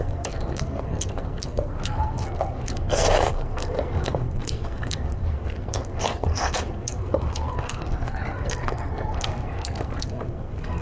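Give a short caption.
Close-miked eating sounds of rice and mutton curry eaten by hand: wet chewing and lip-smacking with many sharp mouth clicks.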